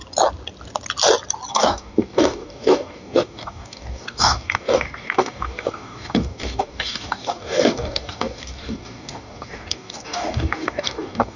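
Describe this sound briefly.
A person chewing a meal of dal, rice, papad and salad close to the microphone, with repeated short crunchy bites.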